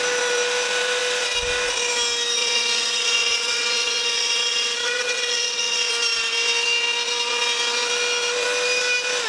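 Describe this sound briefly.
Table-mounted wood router running at a steady high pitch while a plywood board is fed across its straight bit to cut a slot.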